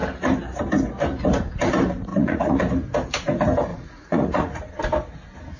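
Vaillant gas boiler clunking and banging in a fast, irregular run of knocks, fewer near the end. The banging comes from air in the boiler and heating system after radiators were taken off and the system drained.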